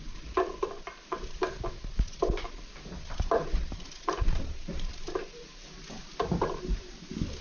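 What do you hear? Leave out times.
Eggs being worked over a metal pot: irregular light taps and cracks of eggshell, mixed with small clinks against the pot.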